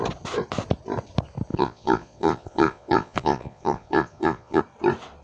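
A young pig grunting in short, evenly spaced grunts, about three a second, starting about a second in; a few scattered knocks come before them.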